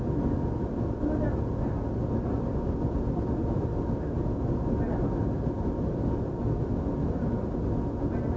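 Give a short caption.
Running sound of a JR Shikoku 7000 series electric train with Hitachi GTO-VVVF control, heard from inside the car: a steady rumble of wheels and running gear under a faint steady hum, holding even with no rise or fall in pitch.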